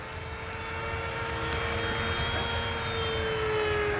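RC model airplane's motor and propeller whining steadily as it flies nose-up, growing slowly louder, with the pitch sagging slightly near the end.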